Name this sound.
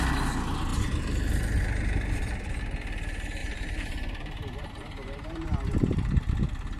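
tractor engine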